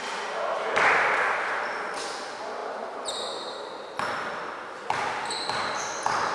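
Basketball game sounds in an echoing gym: a ball bouncing, short high squeaks like sneakers on the court floor, and players' voices, with the loudest burst of noise about half a second in.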